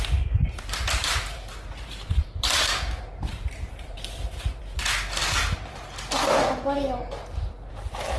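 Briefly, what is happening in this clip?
Sharp knocks and clatter of plastic and wooden toys being handled and set down on a table.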